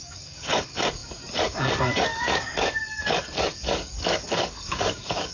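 Coconut meat being grated by hand: rhythmic rasping scrapes, about three strokes a second, starting about half a second in.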